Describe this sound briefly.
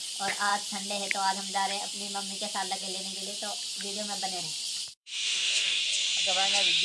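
A man talking, over a steady high hiss.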